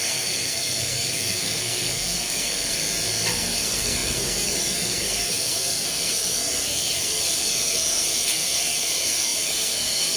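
Corded electric pet clippers running steadily while trimming a dog's face fur, cutting off right at the end.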